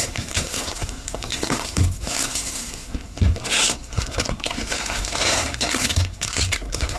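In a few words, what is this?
plastic wrap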